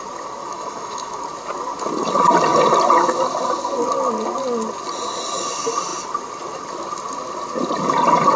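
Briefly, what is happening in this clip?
Scuba diver breathing through a regulator underwater, breath after breath. A hiss on each inhale alternates with a rush of exhaled bubbles.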